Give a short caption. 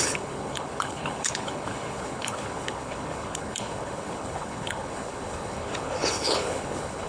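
Close-up mukbang eating sounds: wet chewing, lip smacks and crunchy bites.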